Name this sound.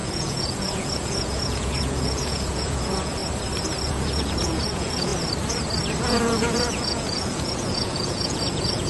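outdoor ambience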